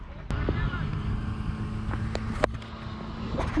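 A sharp knock about half a second in, then a steady low rumble with a faint hum on the helmet camera's microphone. Near the end comes a loud shout of "two, two", calling for a second run.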